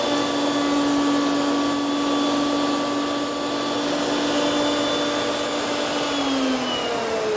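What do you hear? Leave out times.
Table-mounted router with a spiral bit running at full speed with a steady whine while a workpiece is fed into it for a stopped rabbet cut.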